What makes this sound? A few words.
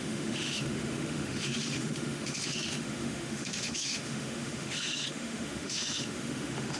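owl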